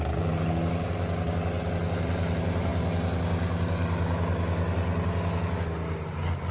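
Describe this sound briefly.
Diesel farm tractor engines running hard under heavy load as the tractors pull against each other in a tug-of-war.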